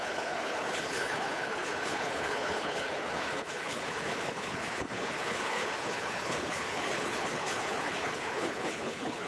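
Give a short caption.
Chepe passenger train running along the track, heard from an open window of a moving car: steady wheel-and-rail noise with clickety-clack over the rail joints and rushing air.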